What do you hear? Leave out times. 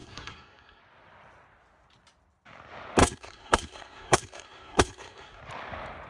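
Rifle shots.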